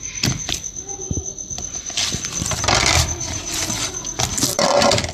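Soft, sticky pizza dough being kneaded by hand in a steel bowl: wet squelching and slapping. It comes in two louder spells, one around the middle and one near the end, with a few light clicks before them.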